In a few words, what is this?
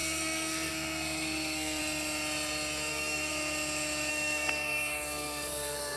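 RC helicopter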